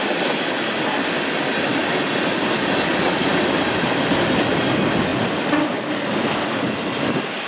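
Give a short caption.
Freight train's tank cars and covered hoppers rolling past, their steel wheels clacking over the rail joints.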